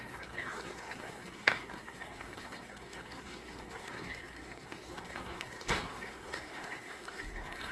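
Saucepan of milkfish paksiw simmering with a soft bubbling hiss. A spatula knocks sharply against the pan about two seconds in and again, more softly, about six seconds in.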